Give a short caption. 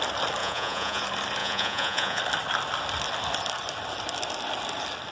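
HO-scale model freight train running on garden track: a steady rattle of boxcar wheels rolling over the rails.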